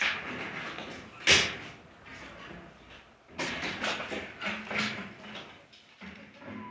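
A run of knocks, rattles and scrapes, with one sharp thump about a second in and another cluster of knocks in the second half.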